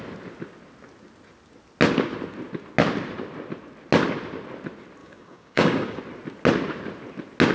Sound effects > Other
Suburban Fireworks
Fireworks being set off in a suburban location. This is not part of an organised display. Recorded with Zoom F3 and Uši Pro mics.